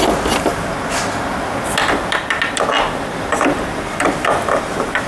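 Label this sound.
plastic parts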